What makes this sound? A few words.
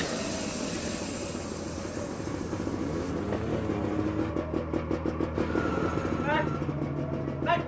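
blowtorch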